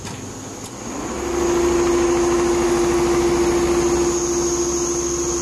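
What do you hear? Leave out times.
Four-head computerized leather pattern sewing machine stitching car-interior leather.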